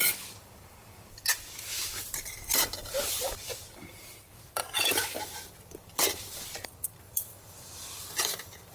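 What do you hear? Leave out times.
Camping cookware being handled: irregular metallic clinks, knocks and short clattering runs of pots, cups and utensils.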